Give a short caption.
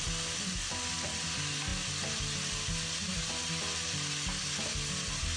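Chicken, onion and tomato sizzling steadily in hot oil in a nonstick wok on a gas burner, sautéed and stirred with a wooden spatula that scrapes the pan.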